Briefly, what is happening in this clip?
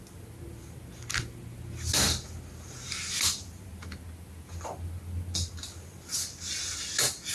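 Handling noise from a phone being picked up and repositioned while it films: a few scattered clicks and knocks.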